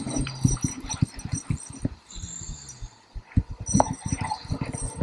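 Irregular low knocks, rustles and light clicks from a spinning rod and reel being handled right at the camera, with a quieter spell in the middle.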